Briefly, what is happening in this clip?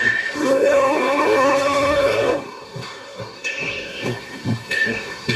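Departing 2-8-2 Mikado steam locomotive No. 3025.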